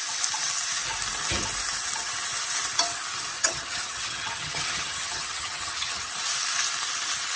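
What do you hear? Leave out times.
A metal spoon clinks and scrapes in a small ceramic bowl as a soy-sauce dressing is mixed.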